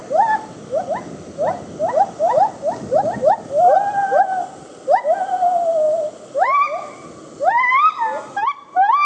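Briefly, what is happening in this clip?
Gibbon singing: a series of whooping calls that each rise in pitch.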